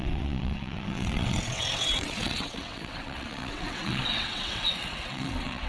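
Engine and road noise inside a moving vehicle's cabin: a steady low rumble with a droning engine tone, easing off a little about halfway through.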